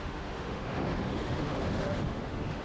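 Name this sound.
ocean waves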